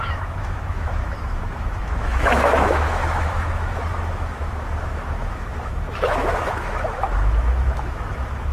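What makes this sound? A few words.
waves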